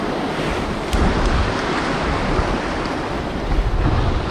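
Sea surf washing over a boulder shoreline, with strong gusting wind buffeting the microphone. The wind rumble comes in heavily about a second in and again near the end.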